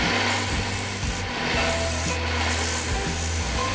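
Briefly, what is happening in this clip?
Sandpaper and a hand tool rubbing against a wooden form turning on a lathe: a steady abrasive hiss over the lathe's low hum.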